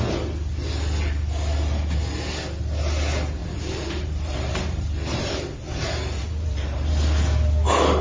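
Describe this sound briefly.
A man breathing hard and rhythmically through a bodyweight workout of kicks and squats, each breath a noisy puff.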